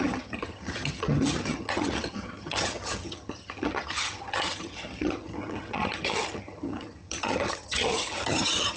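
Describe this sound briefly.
Metal spoons clinking and scraping on plates of chatpatte, with chewing and crunching of food between the clicks.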